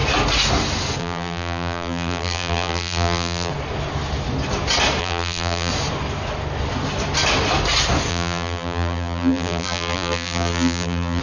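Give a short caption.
Automatic rotary pre-made pouch packing machine running.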